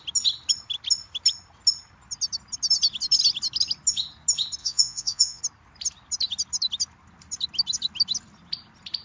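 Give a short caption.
European goldfinch singing.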